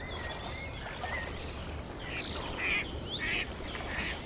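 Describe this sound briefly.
Wetland nature soundscape: birds chirping and whistling over a steady insect trill.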